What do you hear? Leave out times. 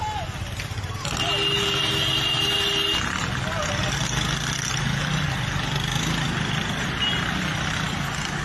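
Street traffic: motorcycle and car engines running in a steady low rumble.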